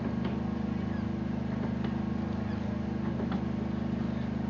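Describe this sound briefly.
A steady low drone of a motor running at constant speed: several held tones that do not change in pitch, with faint scattered ticks over it.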